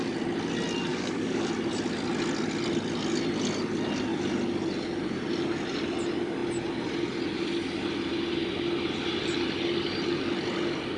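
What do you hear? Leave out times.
Steady drone of jet aircraft running on the airfield.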